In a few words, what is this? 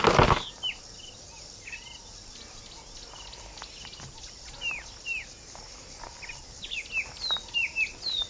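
birds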